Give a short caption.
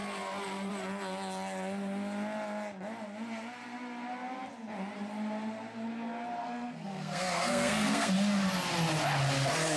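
Rally car engines revving hard and dropping off again through tight hairpins, the pitch rising and falling with each gear change and lift.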